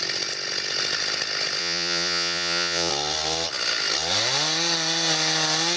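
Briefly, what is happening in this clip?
Two-stroke chainsaw running at high revs while cutting into a large tree trunk. The engine pitch drops repeatedly as the chain bites into the wood and recovers as the load eases.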